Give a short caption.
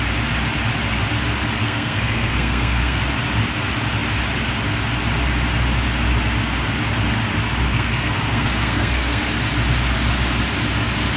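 Hot oil sizzling steadily as triangular sambusas deep-fry in a pan, with a steady low hum underneath.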